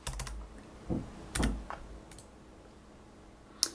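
A few separate keystrokes on a computer keyboard, spread out with gaps, then a single sharp click just before the end.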